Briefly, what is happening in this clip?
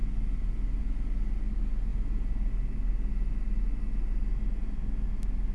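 Steady cabin noise of an Airbus H125 (AS350 B3e) helicopter in level flight: a heavy, even rumble with a steady hum and a faint thin high whine running through it.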